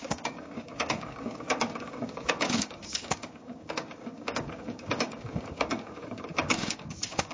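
Associated Chore Boy hit-and-miss gas engine of about 1919–20 running very slowly, with its gooseneck trip governor: a steady run of mechanical clicks and knocks from the engine as its flywheels turn, with a few louder strokes among them.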